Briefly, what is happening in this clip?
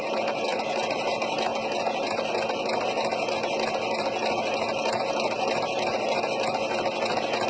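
Electric sewing machine running steadily without a pause, stitching lines of topstitching around a quilted fabric hat brim.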